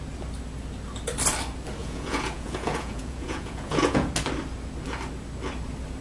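Tortilla chips crunching as they are chewed, mixed with crinkling of plastic chip bags as a hand handles them. It comes as a few separate crackly bursts, the loudest about one and a half seconds in.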